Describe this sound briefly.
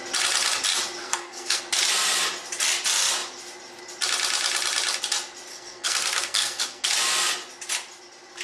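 Stromberg-Carlson XY step-by-step switches stepping under dial pulses.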